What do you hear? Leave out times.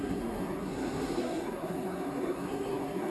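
Rapid traverse drive of a 1945 Blanchard 18-36 rotary surface grinder moving the magnetic chuck table out from under the wheel head.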